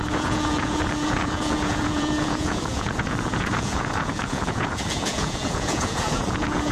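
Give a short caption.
Electric multiple unit (EMU) local train running at speed, heard from its open doorway: wind buffeting the microphone over a steady rumble of wheels on rail. Two long, steady blasts of the train's horn sound over it.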